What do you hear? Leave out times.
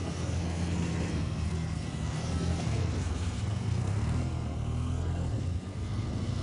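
ATV (quad bike) engines running with a steady low drone while fording a shallow river, with water splashing and rushing around the wheels.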